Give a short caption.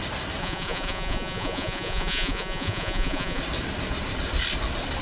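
Insects chirring: a high, steady, finely pulsed drone.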